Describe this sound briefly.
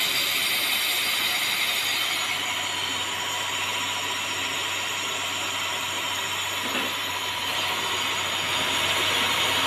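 Metal lathe running while its cutting tool turns the outside of an engine cylinder liner: a steady hissing whine.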